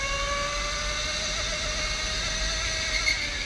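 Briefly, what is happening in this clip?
Electric go-kart motor whining as the kart laps.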